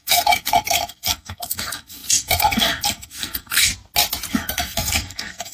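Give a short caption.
A spoon scraping and clinking against the inside of an opened metal can, in several short flurries of quick scrapes and taps with brief pauses between.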